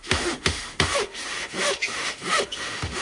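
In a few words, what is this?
hand saw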